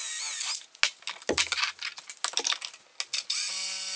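Power drill boring holes into a solid-surface countertop with a sharp bit at high speed: the motor spins up with a rising whine, the bit cuts with clicks and knocks, and the drill runs steadily again near the end.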